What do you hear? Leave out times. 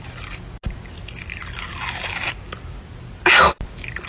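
Rigid collodion film being peeled off the skin, crackling and crinkling on and off.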